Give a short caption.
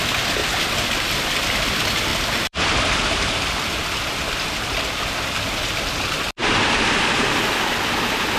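Waterfall rushing: a steady, even wash of falling water, broken by four abrupt momentary dropouts where the recording cuts.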